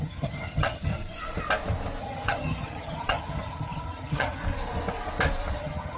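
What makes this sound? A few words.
stick on pot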